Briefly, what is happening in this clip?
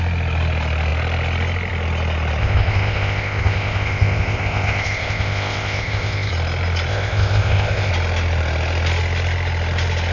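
John Deere tractor's diesel engine running steadily under load as it pulls a tillage implement through dry soil.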